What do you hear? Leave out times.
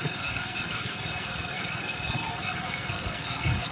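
Motorbike engine running steadily while riding, with wind rumbling on the microphone.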